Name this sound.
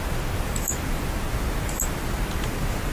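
computer mouse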